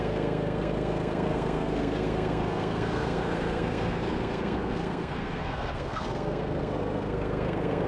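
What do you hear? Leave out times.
Rental go-kart engine heard close up from the kart itself, running hard through the laps.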